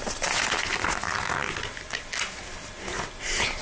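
Paper pages of a thin paperback picture book being turned and handled. A sharp flick right at the start, rustling for about a second and a half, another flick a little past two seconds, and a softer rustle near the end.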